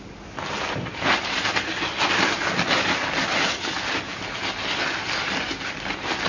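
Paper tissue rustling and rubbing against a glass round-bottom flask as it is wiped dry. A quiet, uneven scratchy rustle starts about half a second in and goes on almost to the end.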